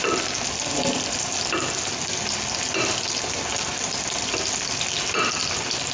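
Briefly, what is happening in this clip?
Hot dogs sizzling in oil in a frying pan, with a metal spoon clicking and scraping against the pan as they are stirred and turned now and then.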